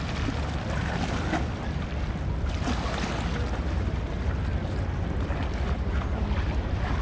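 Harbourside ambience: steady wind buffeting the microphone over a low rumble, with a faint wash of sea.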